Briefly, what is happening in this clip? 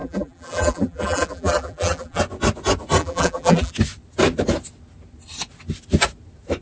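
Scissors snipping through the seam allowance of a sewn fabric piece: runs of quick, short cuts with brief pauses between them, as the seams are trimmed back and the corners clipped.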